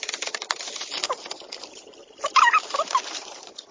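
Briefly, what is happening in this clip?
Dry split-bamboo strips clicking, tapping and rustling against each other as they are woven by hand into amakan matting. Chickens cluck in short bursts several times.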